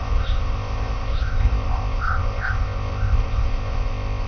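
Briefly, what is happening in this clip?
Steady electrical mains hum, buzzy with many overtones, from the recording chain.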